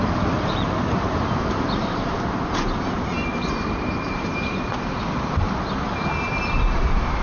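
Tram running along the track, heard from inside the car: a steady rolling noise with a single thump about five and a half seconds in. Thin high tones come and go in the second half, and the low rumble grows louder near the end.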